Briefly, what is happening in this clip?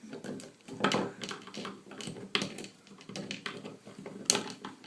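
Puppy gnawing and chewing a dried pig's ear: irregular crunches and clicks, with the chew knocking and scraping on the wooden floorboards.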